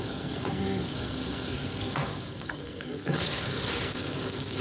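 Sisig sizzling on a hot iron sizzling plate, a steady hiss that grows louder about three seconds in. A few short knocks of dishes are heard along with it.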